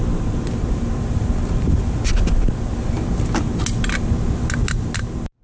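Steady low wind rumble on the microphone, with a scatter of sharp clicks from about halfway in as the top vent of a Kamado Joe ceramic grill is closed down to let the temperature drop. The sound cuts off suddenly near the end.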